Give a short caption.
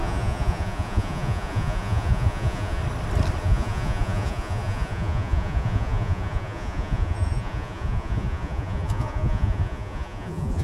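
Wind rushing over the camera microphone and tyre noise from a road bicycle ridden at speed through a road tunnel, a steady low rumble.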